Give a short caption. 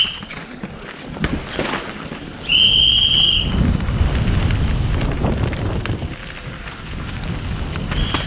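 Shrill whistle blasts.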